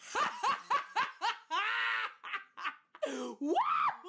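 A girl laughing in short, high-pitched bursts, with a longer drawn-out cry in the middle and a rising squeal near the end.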